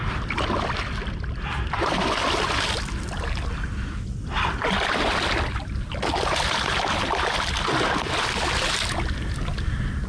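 Water splashing alongside a kayak in several noisy bursts, the longest in the second half, over a steady low rumble.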